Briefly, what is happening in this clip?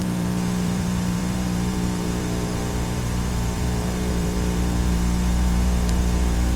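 Steady electrical mains hum with a faint hiss underneath, unchanging throughout; no other sound.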